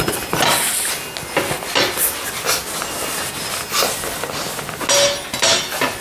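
Labrador puppies playing with plush toys: a handful of sharp knocks and clinks over low scuffling, the loudest about half a second in and again a little past the middle.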